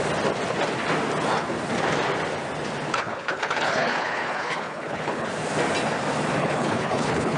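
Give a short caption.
Kiesel KMC 400 long-front demolition excavator (on a Hitachi ZX350 base) running steadily under load while its attachment tears and crumples steel framing and sheet-metal cladding. The metal gives continuous crunching, rattling and scraping over the engine and hydraulics.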